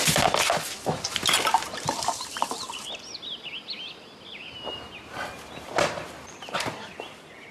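A burst of clattering knocks for about three seconds, then quieter small-bird chirping with a couple of single knocks.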